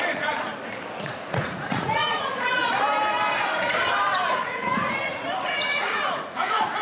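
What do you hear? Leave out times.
Basketball game in a gym: a ball bouncing on the hardwood court amid many overlapping shouts and calls from players and spectators, echoing in the large hall.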